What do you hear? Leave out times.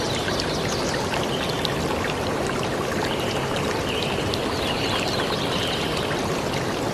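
Rain falling steadily on grass and leaves: an even, unbroken hiss of water.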